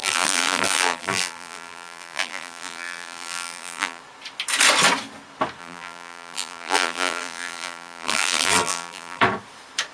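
A cat scrabbling and clawing as it climbs the side of a computer case and the curtain beside it. The sound is short scratchy rustles and knocks in irregular clusters, several seconds apart.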